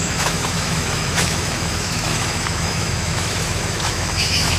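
Footsteps on a dirt forest path strewn with dry leaves, a few soft scuffs and rustles over a steady low hum.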